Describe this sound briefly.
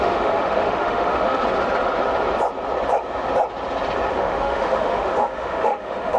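Steam-hauled passenger train, LMS Princess Coronation Pacific 6233 Duchess of Sutherland and its coaches, passing at speed with a steady rush of noise.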